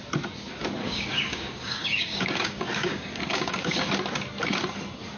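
Old black domestic sewing machine stitching slowly, an uneven run of clicks and knocks from the needle and mechanism, with a sharp click near the end.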